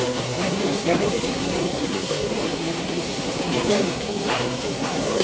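Steady low background noise of a busy indoor hall, with a few faint short knocks and clicks scattered through it.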